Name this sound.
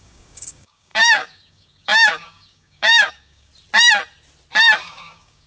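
goose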